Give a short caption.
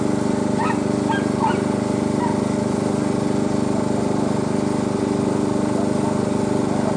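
Steady engine drone, an even hum that holds without a break, with faint short higher sounds scattered over it.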